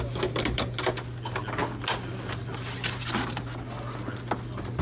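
Computer equipment being unpacked by hand: plastic wrapping and cardboard rustling, with a string of clicks and knocks from parts and cables and one sharp, loud click about two seconds in, over a steady low hum.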